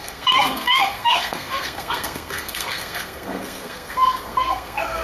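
Belgian Malinois puppy giving short, high whines and yips in quick succession, a flurry in the first two seconds and another about four seconds in.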